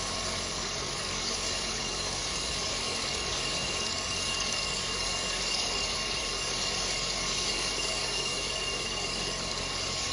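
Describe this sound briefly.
Leonardo AW109SP helicopter running on the pad with its rotors turning: a steady high-pitched whine from its twin turboshaft engines over constant low rotor noise.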